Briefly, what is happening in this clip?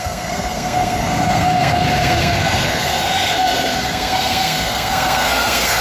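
PKP Intercity passenger train passing through the station at speed.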